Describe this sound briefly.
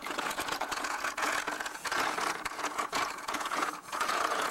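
Hard plastic wheels of a toddler's ride-on toy rolling over a rough concrete driveway.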